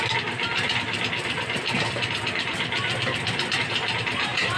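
Chili chicken gravy boiling hard in a metal pot on a gas burner, bubbling and spattering steadily over the burner's low hum. A sharp click about four and a half seconds in.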